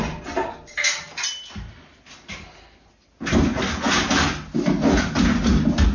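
Scrapes and knocks of hand tools working plaster on a wall, in two stretches: scattered at first, then denser and louder before cutting off suddenly.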